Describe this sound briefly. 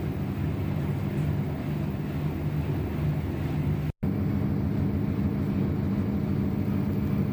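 A steady low mechanical hum, like a fan or motor running close by.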